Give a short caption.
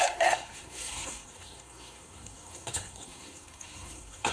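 A metal fork scraping and clinking inside a tin can as canned corned beef is dug out into a pot.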